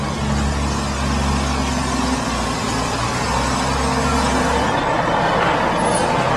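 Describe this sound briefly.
Buses driving through a city street.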